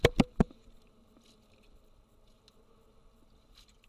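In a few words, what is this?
knocks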